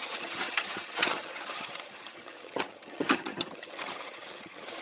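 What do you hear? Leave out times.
Rustling fabric and irregular sharp clicks as a cover is pulled off an old Safari snowmobile, its engine not yet running.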